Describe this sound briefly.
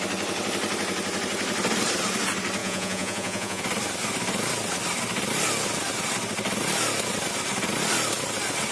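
Yamaha R25's 250 cc parallel-twin engine through its stock exhaust.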